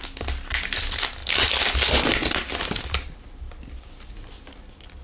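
Foil wrapper of a Panini Prizm football card pack being torn open and crinkled by hand, loudest about two seconds in and dying away after about three seconds.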